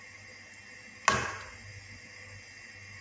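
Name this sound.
knock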